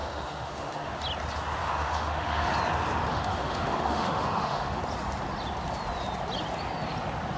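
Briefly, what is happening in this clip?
Pony of the Americas mare's hooves walking in soft arena sand, with small birds chirping throughout.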